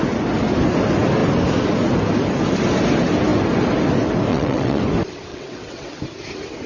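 Typhoon wind and heavy rain, a loud steady rush of noise. About four and a half seconds in it cuts abruptly to quieter gusting wind with a few faint knocks.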